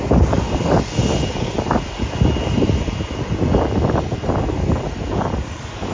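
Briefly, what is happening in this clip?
McDonnell Douglas MD-81 jet airliner's engines running, a continuous rumble that surges unevenly in gusts.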